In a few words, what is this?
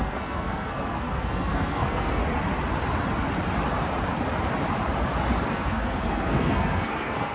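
road traffic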